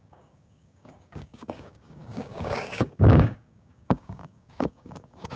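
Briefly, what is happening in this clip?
Handling noise from the phone being moved close to the wire crate: scattered clicks and knocks.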